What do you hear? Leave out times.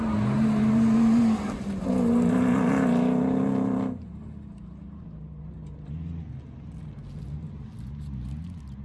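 Comp safari off-road race cars being driven hard past on a dirt course, engines revving up and down through the gears.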